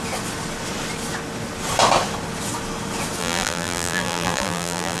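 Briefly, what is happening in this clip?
Cat pawing at a battery-powered Cat's Meow toy: a few sharp taps and clicks.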